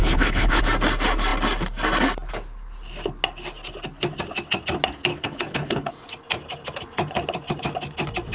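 Handsaw cutting across a wooden axe-handle blank in quick, even strokes for about three seconds. After a short break, a file scrapes the clamped wood in slower back-and-forth strokes, shaping the handle's shoulder.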